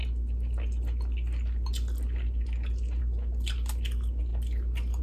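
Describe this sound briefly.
Close-miked chewing and small wet mouth clicks of a person eating seafood.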